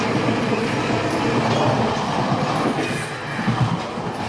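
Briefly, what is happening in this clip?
Taiwan Railways Chu-Kuang Express carriage gangway at speed: loud, steady wheel-and-rail noise with clickety-clack and many sharp clanks and rattles from the joint between the two cars.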